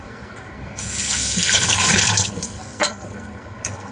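A rushing, water-like hiss that swells about a second in and fades out over about a second and a half, followed by two faint clicks.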